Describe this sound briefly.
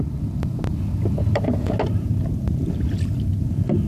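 Stand-up paddleboard being paddled, heard through a waterproof phone case hung around the paddler's neck: a steady muffled rumble with scattered knocks from the paddle strokes.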